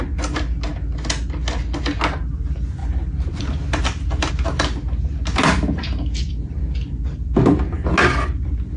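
Hand handling of a hard plastic equipment case: screws at the corners of the back panel being undone, with a steady run of small clicks and scrapes and louder knocks about five and a half seconds in and twice near the end.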